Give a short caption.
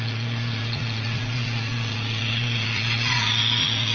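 Battery-powered Tomy toy train running on blue plastic track.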